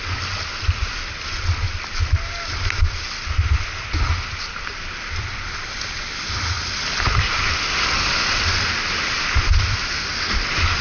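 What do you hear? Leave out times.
Whitewater rushing around a plastic creek kayak, with paddle blades splashing in and out of the water and low buffeting thumps on a GoPro microphone.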